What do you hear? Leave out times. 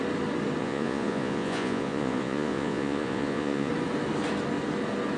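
Hammer forging a pattern-welded steel sword blade on an anvil.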